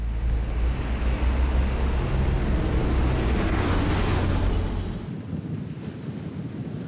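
Sea surf washing in with wind blowing across the microphone, swelling to a peak around the middle; the deep wind rumble eases off about five seconds in.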